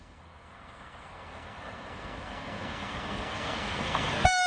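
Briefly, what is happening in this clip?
Rail running noise of a freight train that grows steadily louder as an electric locomotive hauling tank wagons approaches.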